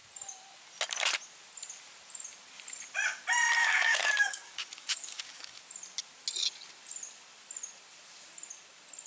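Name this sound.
rooster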